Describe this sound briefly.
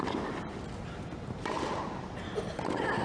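Tennis rally on a grass court.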